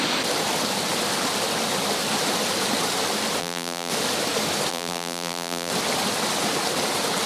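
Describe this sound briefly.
Shallow stream water rushing and splashing over rocks, steady and fairly loud.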